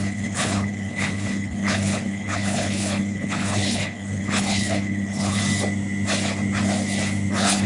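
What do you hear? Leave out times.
Fingers smearing acrylic paint across paper in short, irregular scratchy swipes, over a steady low hum.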